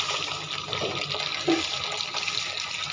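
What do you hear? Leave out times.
Batter-coated cauliflower florets sizzling as they deep-fry in hot oil, a steady crackling hiss.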